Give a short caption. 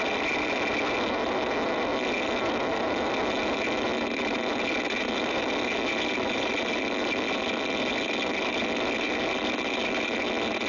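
Harsh noise: a loud, unbroken wall of distorted, churning noise with a shrill band riding high above a dense midrange roar, barely changing throughout.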